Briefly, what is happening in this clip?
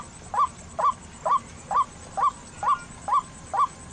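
Recorded white-breasted waterhen calls played as a bird lure.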